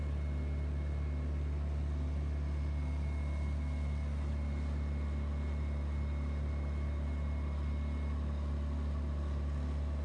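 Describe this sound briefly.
Vermeer D16x20 Series II horizontal directional drill running steadily at high revs under its diesel engine.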